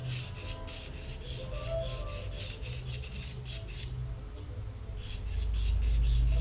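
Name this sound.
pencil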